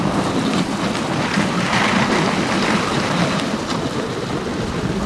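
Steady rushing noise of a moving dogsled: the sled's runners hissing over snow, mixed with wind buffeting the microphone, which swells a little about one and a half seconds in.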